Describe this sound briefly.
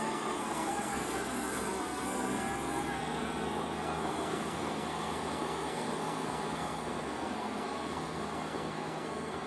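Class 158 diesel multiple unit running slowly through a station platform, its under-floor diesel engines giving a steady drone.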